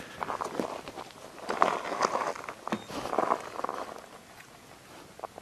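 Footsteps on grass strewn with dry fallen leaves, an irregular run of steps with leaf rustle that dies down in the last second.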